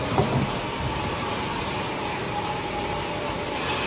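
Sawmill machinery running steadily in the shed, an even rushing drone that does not change.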